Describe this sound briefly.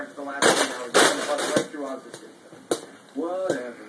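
Sharp knocks and clacks from a plastic toy golf club being swung and hit, in a few quick clusters.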